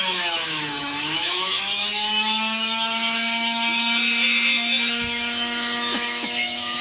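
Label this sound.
washing machine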